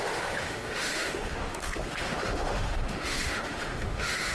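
Shallow salt water sloshing and lapping in short hissy bursts, about one a second, over a low wind rumble.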